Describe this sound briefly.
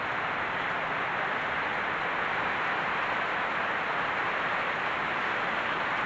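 Heavy rain pouring down steadily onto leaves and plants, a dense, even hiss with no breaks.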